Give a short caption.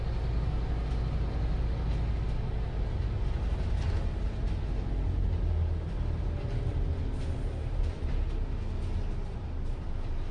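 Scania OmniCity CN230UB bus heard from inside the saloon: the diesel engine's steady drone while driving.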